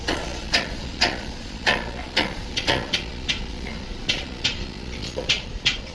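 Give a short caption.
Metal-on-metal hammering and clanking on steel scaffold tubes and fittings.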